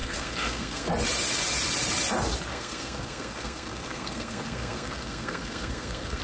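Pot of fish simmering on the stove with a faint steady sizzle. About a second in, a loud hiss lasts just over a second, then stops.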